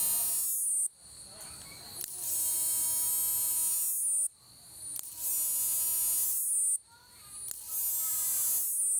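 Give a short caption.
Taiwan spiny-legged katydid singing.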